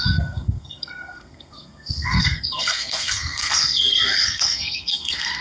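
Small birds chirping and twittering, with two sharp clicks in the middle and a short dead-silent gap about one and a half seconds in.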